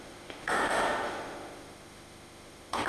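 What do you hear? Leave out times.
Table tennis play: the plastic ball clicking off the bats and the Donic table in quick runs during rallies, each click with a short ring, and single bounces in the gaps between rallies.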